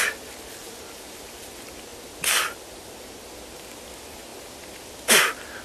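A man's sharp, forceful exhalations, three of them about two and a half seconds apart, each one pushed out with the effort of a push-up as he tires.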